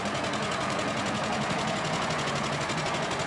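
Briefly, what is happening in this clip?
Tractor engine running hard at high revs, its exhaust a rapid, even rattle of pulses.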